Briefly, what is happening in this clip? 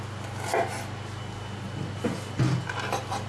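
Chef's knife slicing an onion on a wooden cutting board.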